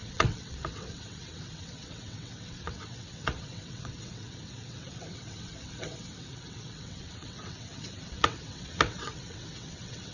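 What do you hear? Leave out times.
Knife slicing a chicken sausage into rounds on a chopping board: about a dozen sharp knocks at irregular intervals as the blade meets the board. A steady sizzle of vegetables frying in a pan runs underneath.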